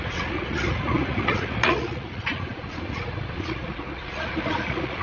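Paver block making machinery running, a steady low motor hum with a few sharp knocks about one and a half to two and a half seconds in.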